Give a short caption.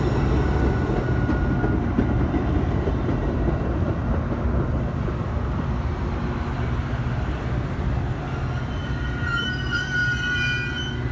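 Metra bilevel commuter train passing close at speed.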